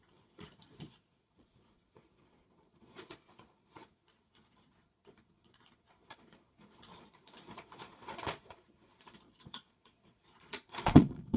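Rummaging through things on a shelf: scattered light clicks and rustles of objects being moved, busier in the second half, with one loud thump near the end.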